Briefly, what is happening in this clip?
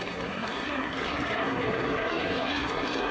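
Stampe SV4C biplane's piston engine and propeller droning through an aerobatic display, the engine note sliding down and back up in pitch as it manoeuvres.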